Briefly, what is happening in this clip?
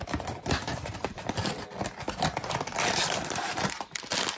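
A blind box's packaging being torn open by hand.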